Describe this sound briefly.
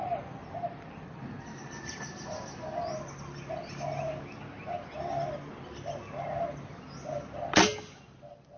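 Air rifle firing.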